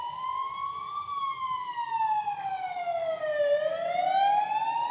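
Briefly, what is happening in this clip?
Emergency-vehicle siren in a slow wail.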